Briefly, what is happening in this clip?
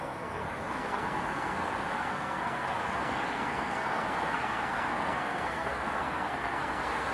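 Steady city road traffic: cars passing on a multi-lane road, with tyre and engine noise.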